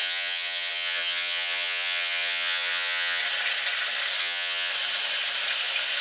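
Pork frying in fat in a small cast-iron pot, a steady sizzle, while pieces of boiled pork are added to it by hand.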